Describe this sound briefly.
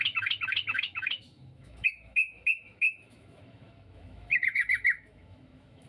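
Female yellow-vented bulbul (trucukan) calling the male with its 'cuk cuk' call.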